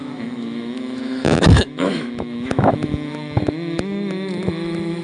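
Handheld Bluetooth karaoke microphone's built-in speaker, switched on with the volume turned up, putting out a low steady hum made of several tones that shift in pitch now and then. A loud rushing burst comes about one and a half seconds in, and a few sharp clicks come near the end.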